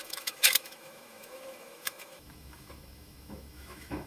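A few light clicks and knocks of small tools being handled on a workbench: one at the start, a sharper one under a second in, and another about two seconds in. Quiet room tone fills the gaps.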